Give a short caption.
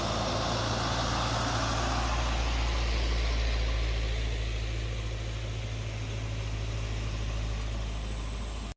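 Heavy road vehicle's engine and road noise.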